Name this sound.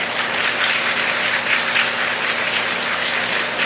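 applause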